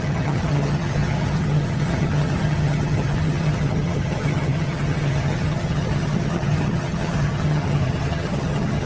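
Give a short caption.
Ashok Leyland Ecomet truck's diesel engine running steadily while hauling a 16-tonne load, heard from inside the cab, with road noise over it.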